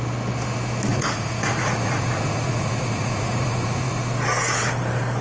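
Fractal Design Kelvin S24 liquid-cooler pump running, a faint steady low hum; it is very quiet. A sharp click sounds a little over half a second in, and a brief rustle near the end.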